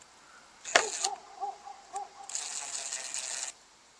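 Brushless cordless impact driver driving a screw into wood. The motor whines in a few short trigger pulses starting about a second in, then a harsher rattle of the impact action sets in for about a second as the screw seats, and it stops.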